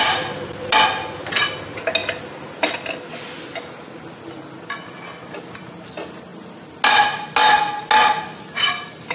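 Lug wrench with a steel pipe extension clanking against the wheel nuts of an Isuzu Elf truck wheel as the nuts are tightened. Sharp ringing metal clanks in two runs: about five in quick succession at the start and four more about six and a half seconds in, with lighter clinks between.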